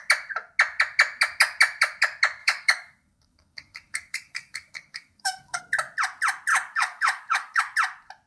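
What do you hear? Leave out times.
Indian ringneck parakeet clucking.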